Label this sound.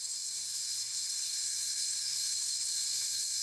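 hiss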